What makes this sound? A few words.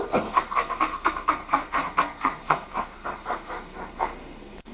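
fart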